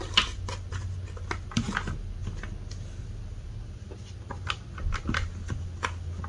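Paper banknotes being handled and counted by hand: a scatter of faint, crisp rustles and flicks as bills are thumbed and laid down, over a low steady hum.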